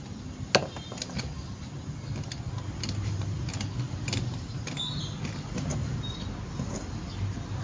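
Scattered metal clicks and light knocks from a screwdriver working on a steering box housing, with one sharp click about half a second in.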